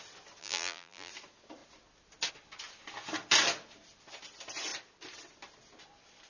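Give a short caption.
Paper book pages being ripped out and torn in half by hand.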